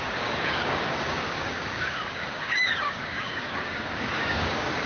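Seabirds calling over the steady wash of the sea, with one loud call about halfway through.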